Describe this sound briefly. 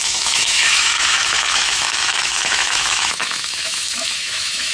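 Soaked konjac noodles sizzling in hot cooking oil in a frying pan, stirred with chopsticks.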